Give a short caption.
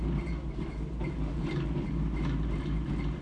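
Wheeled supermarket shopping trolley being pushed along a hard floor, its castors rumbling and its wire basket and bottles rattling.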